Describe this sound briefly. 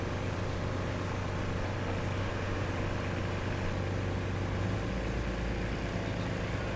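A fishing boat's inboard engine running steadily at low speed with a deep hum.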